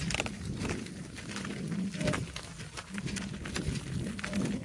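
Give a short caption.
Donkeys walking a gravel road in harness: irregular crunching hoof steps with scattered sharp clicks and low muffled thumps.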